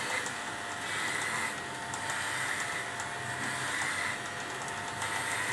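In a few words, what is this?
hair clippers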